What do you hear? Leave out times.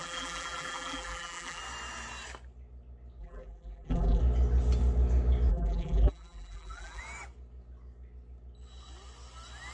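Cordless drill boring shallow pilot holes into the edge of a wooden triangle, in several separate runs.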